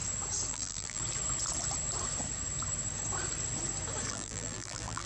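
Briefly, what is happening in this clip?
Long-tailed macaques wading in a shallow muddy pond, the water sloshing and trickling with scattered small splashes.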